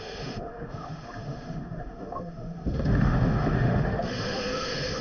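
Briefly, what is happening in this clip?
Scuba diver breathing through a regulator underwater.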